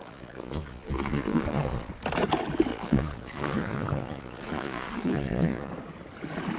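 Kayak paddle strokes dipping and splashing in shallow creek water, about one stroke a second.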